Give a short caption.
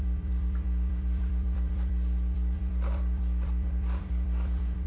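A steady low electrical hum, with faint crunches and rustles of seasoned tortilla chips being picked up and eaten.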